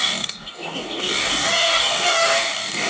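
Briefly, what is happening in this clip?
Salmon fishing reel ratcheting in a continuous rasping buzz as line runs on and off the spool while a hooked salmon is played.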